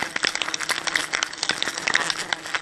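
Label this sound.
plastic bag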